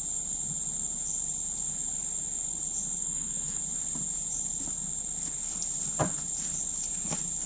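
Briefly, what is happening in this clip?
Steady, unbroken high-pitched drone of a chorus of insects, with a few scattered knocks.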